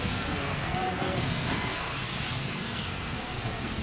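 Busy city street traffic, mostly motor scooters and motorcycles riding past with their engines running, over steady road noise.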